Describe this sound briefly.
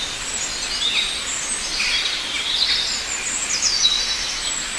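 Small birds chirping and twittering, many short high calls in clusters with brief lulls between them, over a faint steady hiss.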